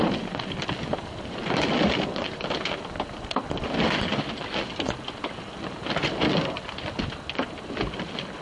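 Water slapping and sloshing against a sailboat's hull in short surges about every two seconds as the boat rolls in a calm, with scattered sharp clicks and knocks between them.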